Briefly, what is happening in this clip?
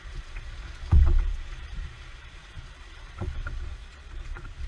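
Water sloshing and slapping against a sit-on-top fishing kayak's hull in irregular low surges, with sharp knocks and clicks as the angler shifts about and handles rod and gear on the boat.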